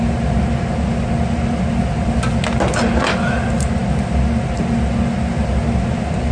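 Steady low hum with a few light clicks about two and a half seconds in, the clicks from multimeter probe tips being moved and touched against the battery's BMS board.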